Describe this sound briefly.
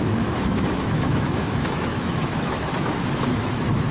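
Steady rain falling on surfaces.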